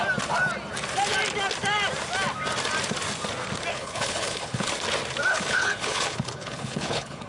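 Players and spectators shouting during Australian rules football play: many short raised calls overlapping, heard at a distance, with a couple of dull knocks.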